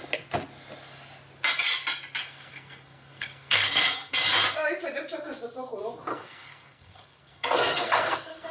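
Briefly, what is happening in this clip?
Aluminium foil being crinkled and crumpled while sandwiches are wrapped.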